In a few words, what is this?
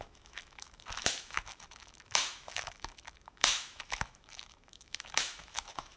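bubble wrap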